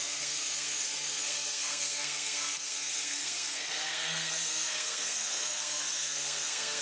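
Corded angle grinder with a sanding disc running against rusty sheet-steel dash metal: a steady motor whine under a harsh sanding hiss, the pitch dipping briefly about halfway through. The rust is being sanded off to expose the spot welds.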